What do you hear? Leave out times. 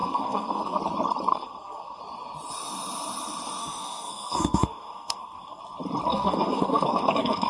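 Scuba diver breathing through an open-circuit regulator, heard underwater.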